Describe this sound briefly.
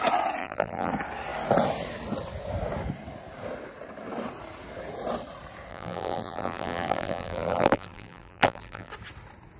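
Skateboard wheels rolling and carving on a concrete bowl, the rolling swelling and fading as the board moves through the transitions.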